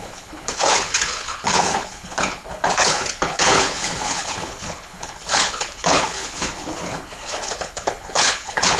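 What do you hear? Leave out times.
Irregular light taps and rustles, a dozen or so spread unevenly over a steady low room hum, as someone handles things at a desk.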